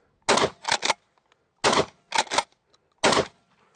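Three 12-gauge shots from a Rock Island All Gen 12 pump-action shotgun, about a second and a half apart. After each of the first two, the pump is racked with two quick metallic clacks, and a single clack follows near the end.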